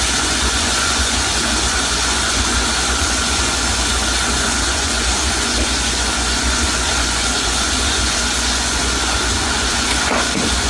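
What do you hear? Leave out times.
Pork chops sizzling steadily in hot oil in a frying pan, with a few faint clicks and knocks here and there.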